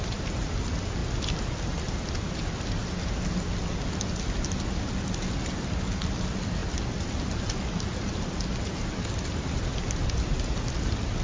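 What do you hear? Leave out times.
Steady rain ambience: an unbroken hiss of rainfall with many small drop ticks scattered through it.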